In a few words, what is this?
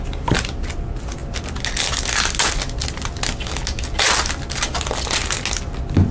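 card pack wrapper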